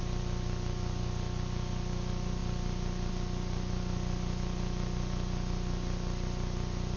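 Steady hiss with a low electrical hum and no other sound: the background noise of a multi-generation VHS copy.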